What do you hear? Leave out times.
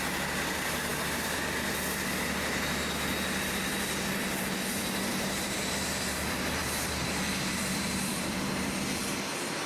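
Class 43 HST diesel power car working under power as the train moves off, with the coaches running past on the rails.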